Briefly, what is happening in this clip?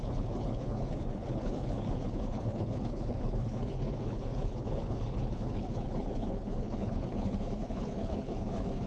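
Heavy waterfall water pouring and drumming on the roof, sunroof glass and windshield, heard from inside an SUV's cabin over the low hum of its running engine.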